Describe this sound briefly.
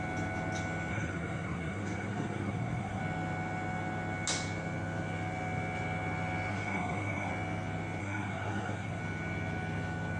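Steady hum of running laboratory equipment with a few constant tones.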